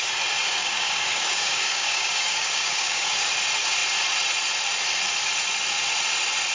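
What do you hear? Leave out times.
Air-acetylene torch burning with a steady hiss while brazing a copper joint on an air-conditioner condenser coil.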